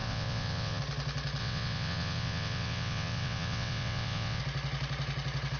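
The single-cylinder overhead-cam engine of a 1937 Benelli 500 Sport idling steadily with an even, rapid beat, just after starting instantly from long storage.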